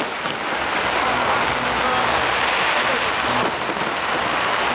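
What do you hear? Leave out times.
Fireworks display with many aerial shells bursting and crackling on top of one another in a loud, unbroken barrage.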